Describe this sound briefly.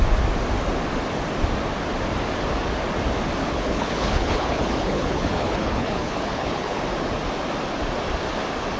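Atlantic ocean surf at high tide.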